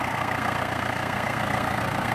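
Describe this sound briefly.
Ford 7600 tractor's four-cylinder diesel engine idling steadily.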